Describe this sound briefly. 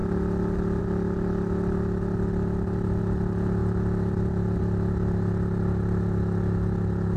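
Ducati GT1000's air-cooled V-twin running at a steady cruising speed through Termignoni exhausts, heard close above the pipes.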